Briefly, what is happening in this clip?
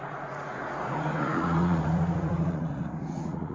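A motor vehicle driving past.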